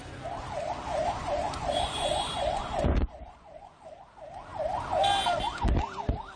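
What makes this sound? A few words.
siren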